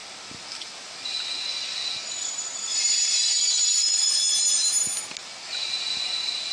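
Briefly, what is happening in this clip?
KiHa 48 diesel railcar rolling slowly into a station.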